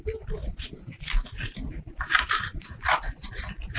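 Scissors cutting thin cardboard in a run of short, irregular snips.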